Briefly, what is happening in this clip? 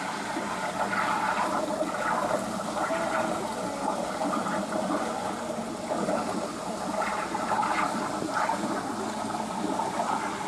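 Steady rush of running water pouring into and swirling through a shallow pool.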